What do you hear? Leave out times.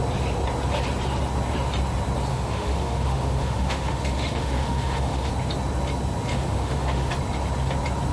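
Steady low hum with many faint, irregular ticks and clicks from a small brush and locking hemostats being handled while clear epoxy is brushed onto a popper fishing lure.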